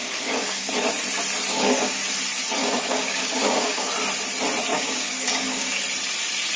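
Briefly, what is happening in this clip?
Garlic frying in hot cooking oil in a kadhai: a steady sizzle.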